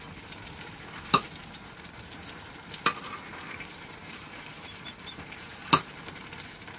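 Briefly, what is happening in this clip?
A wooden stick stirring food boiling in a metal pot over a wood fire, knocking now and then against the pot with sharp clicks over a steady hiss.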